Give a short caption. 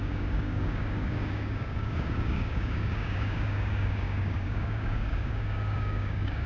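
BMW motorcycle engine running under way, with wind rushing past the on-bike microphone; the engine note swells and fades several times and steps in pitch as the throttle opens and closes and gears change.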